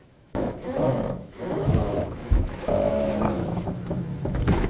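Cordless drill running under load against the trailer's diamond-plate panel, its pitch shifting as it bites. It starts about half a second in and stops just before the end.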